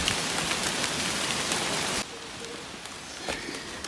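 Heavy rain falling on rainforest foliage, a steady hiss that cuts off suddenly about halfway through, leaving a much quieter background with a few faint ticks.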